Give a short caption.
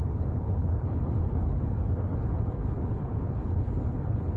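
A car driving on a town road: a steady low rumble of tyres and engine that holds even throughout.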